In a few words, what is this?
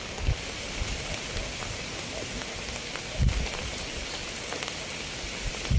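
rain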